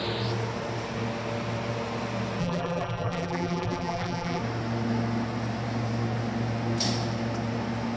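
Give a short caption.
Steady fan noise and electrical hum from a Benning Tebevert 2500 G48E230 inverter and its load bank running under a load test.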